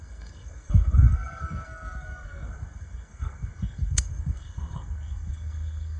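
A rooster crowing once: one long call of nearly two seconds, starting about half a second in. Dull low thumps sound at the start of the call.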